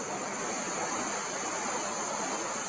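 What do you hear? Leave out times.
Steady tropical forest ambience: a constant high insect drone over an even rushing hiss, with no distinct events.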